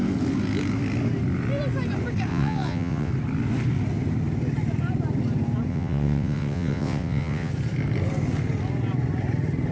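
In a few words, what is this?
dirt bike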